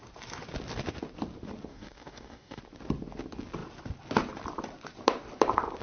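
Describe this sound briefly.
Scattered clicks, scrapes and rustles of a screwdriver turning and pressing a foot strap screw down through the thick deck pad of an inflatable board, trying to catch the thread of the insert beneath.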